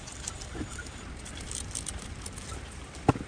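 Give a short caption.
Scattered sharp clicks and small taps, about six of them, over a low steady hum, from a knife cutting succulent stems and cuttings being handled.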